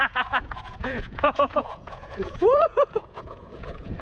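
Excited voices shouting and exclaiming in short bursts, the words unclear, with one loud rising-and-falling cry about three seconds in.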